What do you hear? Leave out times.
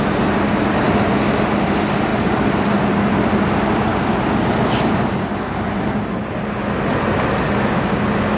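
Semi-truck diesel engines running as tractor-trailers pull slowly past one after another.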